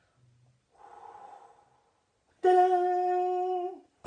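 A woman's voice: a soft breathy sound about a second in, then a single steady vocal note held at one pitch for about a second and a half, stopping at the very end.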